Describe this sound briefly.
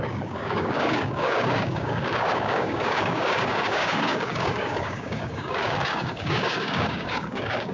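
Boeing CH-47 Chinook tandem-rotor helicopter lifting off and climbing away close by, its rotors and turbine engines making a loud, rushing noise that swells and dips.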